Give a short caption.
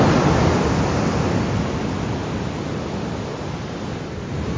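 Ocean surf breaking and washing up the beach.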